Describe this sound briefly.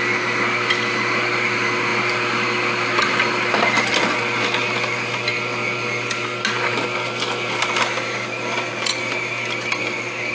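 Hurom slow masticating juicer running with a steady motor hum and whine, its auger grinding soaked almonds and water into almond milk, with irregular sharp clicks and cracks as the nuts are crushed.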